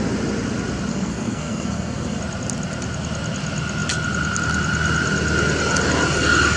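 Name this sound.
vehicle engine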